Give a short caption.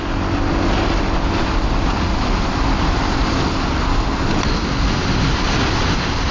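Honda Forza 350 scooter riding along at speed: its single-cylinder engine running under a steady rush of wind and road noise.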